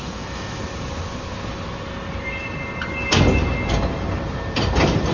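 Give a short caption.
Hankyu 3300 series commuter train standing at a station with its equipment humming steadily.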